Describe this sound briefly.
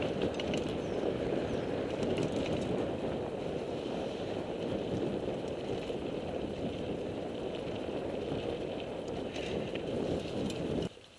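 Mountain bike riding over a rough dirt track: a dense rushing of tyres on gravel, with the bike's rattle and wind on the headcam microphone.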